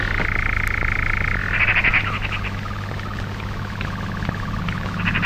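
Frogs calling: a steady, rapidly pulsing trill for the first second and a half, then shorter trilled calls, the loudest about two seconds in.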